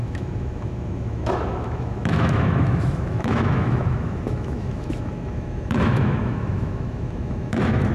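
Basketball bouncing on a hardwood gym floor: five separate hits, the first faint and the rest loud, spaced a second or more apart, each ringing on in a long echo through the large empty gym.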